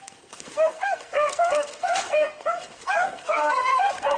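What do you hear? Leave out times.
Pack of beagles baying while running a rabbit's track.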